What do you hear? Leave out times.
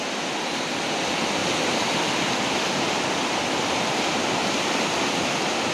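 Rushing white water of a fast, rocky river.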